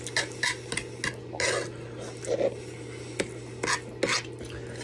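A metal fork clinking and scraping against a plate about seven times as food is picked up, with a couple of short chewing sounds in between, over a low steady hum.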